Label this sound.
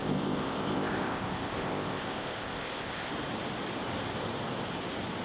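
jet engine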